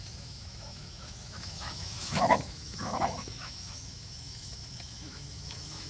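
A dog barks twice in quick succession about two seconds in, over the steady high whine of a small quadcopter drone's propellers.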